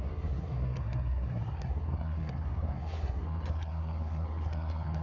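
A steady, loud low motor hum, with a few faint clicks over it.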